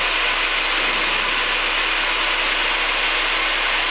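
Steady rushing noise of air and engines in the cockpit of a Cessna Citation business jet in its climb, even throughout, with a faint steady hum underneath.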